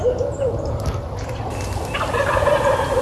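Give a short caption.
Wild turkey calling at dawn.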